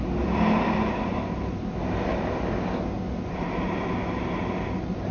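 A woman breathing audibly, several slow breaths in and out, while holding a standing balance pose.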